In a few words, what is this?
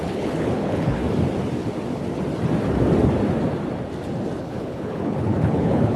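water waves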